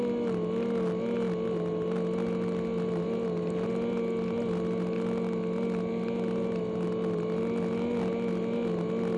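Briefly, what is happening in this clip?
Snowmobile engine running hard and steady as the machine drives across snow, heard from on board.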